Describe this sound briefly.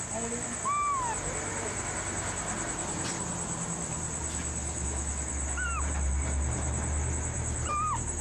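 A kitten mewing.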